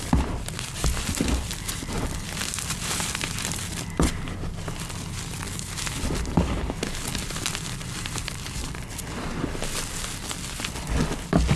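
Hands rubbing and crushing a soft, buttery reformed gym chalk block topped with charcoal powder, giving a steady gritty crumbling and scraping. Sharp snaps of harder bits cracking come about five times.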